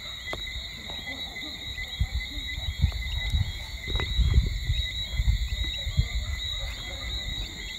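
Evening insect chorus: steady high-pitched chirring in several layers, with a small chirp repeating about twice a second. Low rumbles and soft thumps from wind or the phone being handled come and go, loudest in the middle.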